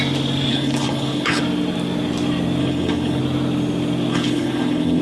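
Dishes and utensils clinking and knocking a few times, short separate clicks over a steady low hum, as cooked tolma is arranged on a serving plate.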